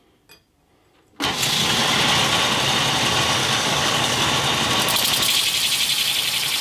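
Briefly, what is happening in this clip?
Belt grinder grinding a steel knife blank cut from a circular saw blade.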